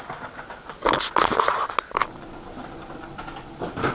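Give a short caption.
Camera handling noise.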